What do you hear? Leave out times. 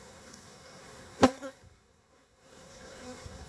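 Honeybees buzzing steadily in a low hum around an opened wooden hive.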